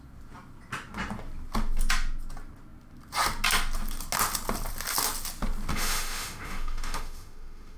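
Hands handling cardboard trading-card boxes and wrappers in a plastic bin: a dull thump about one and a half seconds in, then a run of irregular rustles, scrapes and light knocks.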